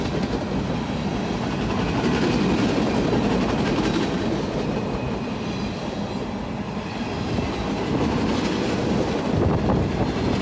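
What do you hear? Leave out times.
Freight train cars rolling past with a steady rumble and a constant clickety-clack of wheels on the rails.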